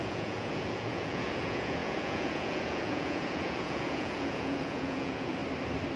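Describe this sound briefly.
Steady rushing roar of a motorcycle ride through a road tunnel: wind on the microphone with road and traffic noise echoing off the tunnel walls.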